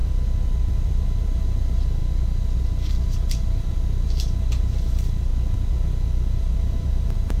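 Steady low hum of room background noise, like a fan or air conditioner running, with a few faint light ticks in the middle as a trading card in a plastic sleeve is handled and turned over.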